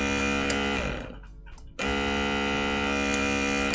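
Small DC gear motor of an automatic cat feeder driving its plastic gear train in short runs. It whines steadily, winds down with a falling pitch about half a second in, starts again about one and a half seconds in, and winds down again near the end. The motor is being switched on over and over to test whether it jams and triggers its false low-battery fault.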